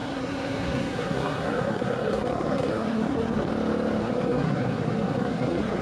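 Small engine of a miniature Porsche 911-style car running steadily as it drives, a little louder in the middle.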